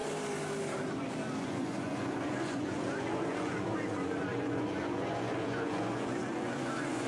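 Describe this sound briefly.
Dirt late model race cars' V8 engines running hard around a dirt oval, their pitch wavering up and down as the cars come off the throttle and back on through the turns.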